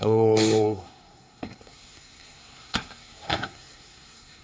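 Three light clinks of metal cookware and utensils spread across a few seconds, over a faint steady sizzle of food cooking in a pan.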